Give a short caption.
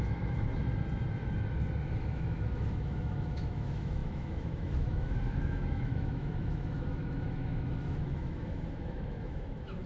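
MAN NL323 Lions City Euro 6 city bus's diesel engine running as the bus drives.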